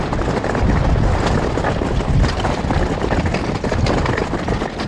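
Loaded pull-along gear wagon rolling and rattling over a rough dirt trail, with many small clicks and irregular low thuds.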